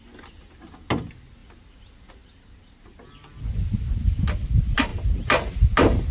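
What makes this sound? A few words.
tool striking wood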